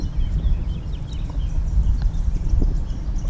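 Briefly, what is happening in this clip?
Chickens clucking as they feed.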